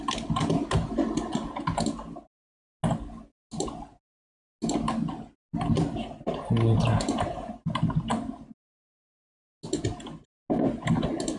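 Computer keyboard keys and mouse buttons clicking in irregular clusters, with short stretches of dead silence between them.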